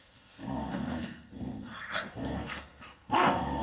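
Dog growling in rough play, in several short stretches, then one loud bark near the end.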